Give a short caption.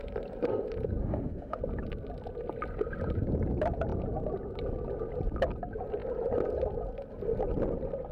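Muffled underwater sound picked up by a submerged camera: water sloshing and gurgling, with scattered clicks and knocks as fishermen move about and handle a net in shallow water.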